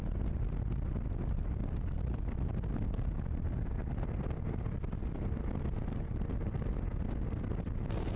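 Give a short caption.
Yamaha Exciter jet boat running at speed: a loud, steady rush of engine, spray and wind buffeting the microphone.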